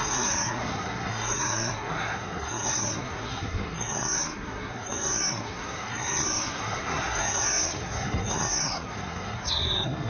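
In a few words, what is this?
bird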